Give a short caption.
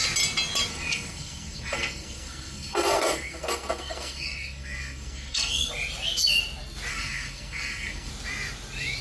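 Irregular metallic clanks and knocks of tools.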